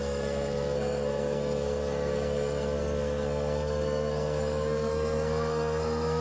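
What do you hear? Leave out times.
Puch moped's small two-stroke single-cylinder engine running steadily at speed while riding, its note holding level.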